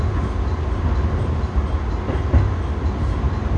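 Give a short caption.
Running noise of a 211 series electric train heard from inside its cab: a steady low rumble with a faint steady tone and a few wheel knocks over the track.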